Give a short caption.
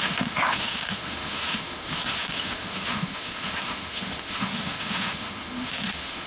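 Footsteps crunching and rustling through dry leaf litter, twigs and grass, in an irregular walking rhythm.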